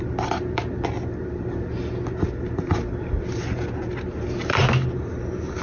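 Handling sounds of a canvas journal being stitched: faint rustling as the thread is pulled through the spine and the covers are turned, with a couple of light taps. About four and a half seconds in comes a louder knock as the journal is laid flat on a cutting mat.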